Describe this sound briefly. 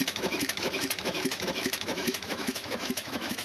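Old black Ruston-pattern 'desi' horizontal single-cylinder diesel engine with a large flywheel running steadily, a loud, even rhythmic beat with mechanical clatter from the valve gear.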